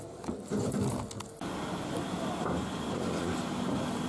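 A few knocks and clatter in the first second and a half, then a Hino city bus idling at the stop with a steady hum.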